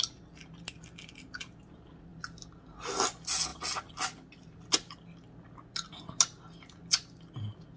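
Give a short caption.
Close-up eating sounds of boiled crawfish: chewing and mouth smacks, with sharp clicks and crackles of the shells being cracked and peeled by hand.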